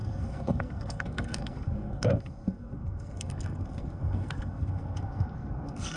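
Clicks and rattles of a baitcasting rod and gear being handled in a plastic kayak as a small hooked bass is swung aboard, with one louder knock about two seconds in and some scraping near the end.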